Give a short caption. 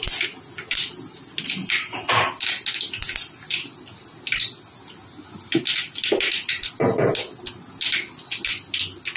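Mustard and fenugreek seeds popping and spluttering in hot coconut oil in a metal kadai: irregular sharp pops and crackles.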